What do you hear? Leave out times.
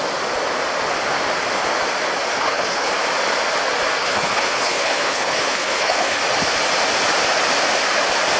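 Steady wash of breaking ocean surf, an unbroken rushing noise that swells a little and never stops.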